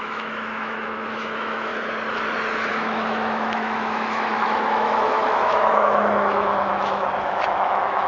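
Road traffic, a steady rush of passing cars over a low steady hum, growing louder around five to six seconds in.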